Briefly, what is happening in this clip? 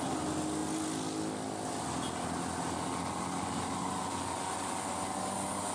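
Old Mercedes-Benz truck's diesel engine pulling hard uphill under load while towing a Scania truck, mixed with road and wind noise.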